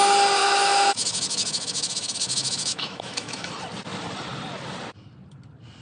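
A small handheld power tool motor running steadily at a high pitch, cutting off about a second in. Then comes a couple of seconds of loud, rapid rasping strokes on wood and resin, growing quieter until it stops about five seconds in.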